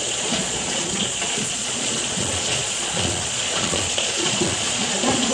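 Steady splashing of water from swimmers flutter-kicking across a pool on kickboards.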